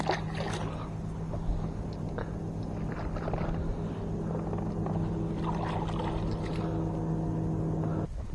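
A steady motor hum with even overtones that holds one pitch and cuts off suddenly about eight seconds in. A couple of light clicks come near the start.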